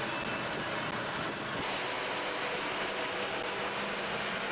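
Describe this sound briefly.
Ashok Leyland sleeper coach's diesel engine and road noise heard from the driver's cabin while the bus is under way: a steady, loud rumble.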